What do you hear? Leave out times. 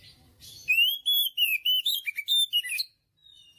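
Oriental magpie-robin singing.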